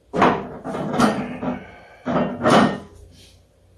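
Plate-loaded IronMind Little Big Horn lift knocking and clanking, metal on metal: two loud bursts about two seconds apart as the loaded horn is pulled up off the plate stack and set back down.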